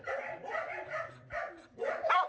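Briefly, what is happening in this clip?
H'Mong bobtail dog barking in quick bouts of several barks, with short gaps between bouts. These are demand barks, asking for attention, not aggressive threat barking.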